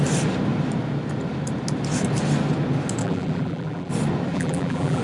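Computer keyboard keys clicking in short bursts of typing, over a faint steady low hum.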